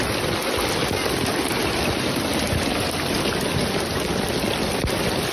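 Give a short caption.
Steady hiss of heavy rain and rushing floodwater.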